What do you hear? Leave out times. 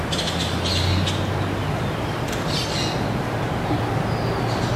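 Birds chirping several times in short calls over a low, steady hum.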